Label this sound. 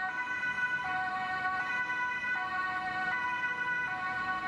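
siren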